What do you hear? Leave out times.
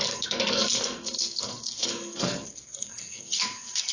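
Water splashing and sloshing in a stainless-steel bowl as hard-boiled eggs are peeled in it.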